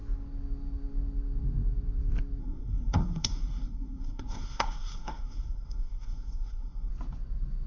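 A few sharp clicks and knocks, bunched about halfway through, over a low steady room hum: small objects being handled in a small room.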